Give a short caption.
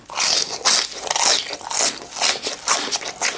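Close-miked eating sounds: moist chewing of stir-fried noodles and mussels, and crackly crunching bites of crispy glutinous-rice-battered sweet-and-sour pork (chapssal tangsuyuk), loudest in several spells of crunching.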